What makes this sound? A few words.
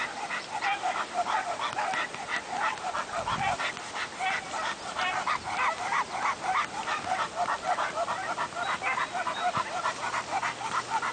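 dog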